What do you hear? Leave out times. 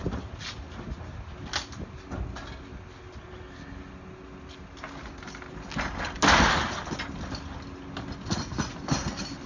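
Hino FM 500 rear-loader garbage truck's bin lifter tipping a bulk bin of recyclable bottles and cans into the hopper.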